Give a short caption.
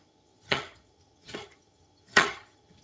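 Kitchen knife chopping a tomato on a cutting board while dicing it into small cubes.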